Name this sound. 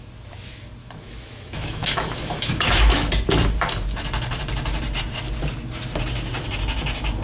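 colored pencil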